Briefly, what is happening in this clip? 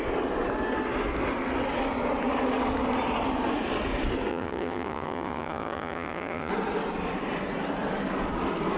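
LNER V2 2-6-2 steam locomotive hauling its train on a climb, heard as a steady rush of exhaust and running noise that swells and eases a little.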